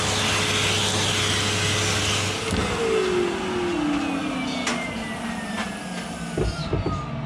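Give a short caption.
Two old household vacuum cleaners running together, pulling air through a ducted PVC pipe system and a flexible hose: a steady motor whine over rushing air.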